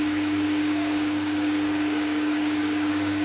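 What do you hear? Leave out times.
A steady hum at one pitch with a faint even hiss beneath it, unchanging throughout; no clicks or handling sounds stand out.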